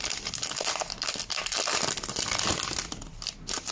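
Foil Pokémon TCG booster pack wrapper crinkling and tearing as it is opened by hand and the cards are pulled out: a quick, irregular run of crackles that thins out near the end.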